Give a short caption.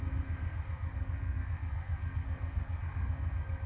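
Diesel freight locomotives running steadily: a deep, continuous rumble with a faint regular throb and a few steady tones above it.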